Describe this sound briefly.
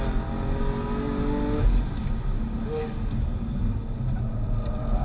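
2015 BMW M3 F80's twin-turbo straight-six, tuned and running catless downpipes and an M Performance exhaust, heard from inside the cabin under hard acceleration.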